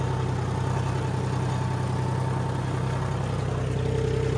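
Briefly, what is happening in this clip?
Tractor's diesel engine running steadily.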